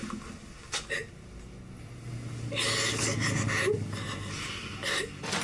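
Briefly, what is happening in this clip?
A young woman sobbing in several irregular, breathy bursts.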